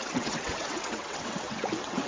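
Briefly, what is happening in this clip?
River current flowing close by: a steady rush of water with small irregular splashes.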